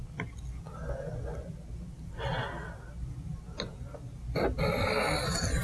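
Spyderco Shaman's Cruwear blade stroked freehand across a wet sharpening stone: soft scraping strokes with two light clicks, turning into a longer run of fuller strokes about four and a half seconds in.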